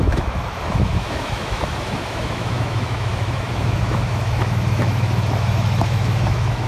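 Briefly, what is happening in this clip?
Footsteps crunching over wood chips, twigs and crusted snow, with scattered snaps and knocks of branches.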